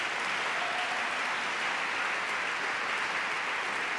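Large audience applauding, a steady dense clapping that holds at one level throughout.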